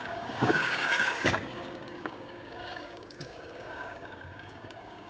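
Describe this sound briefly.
Stunt scooter riding on a concrete half-pipe: small hard wheels rolling on concrete in surges, broken by sharp knocks and scrapes of the scooter on the concrete and a metal rail.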